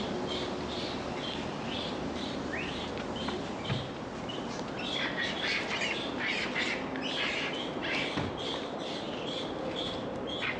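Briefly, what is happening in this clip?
Outdoor animal calls.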